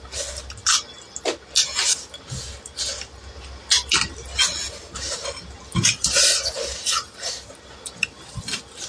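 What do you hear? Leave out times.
Close-miked chewing and mouth smacking while eating chicken curry and rice by hand, in short irregular clicks.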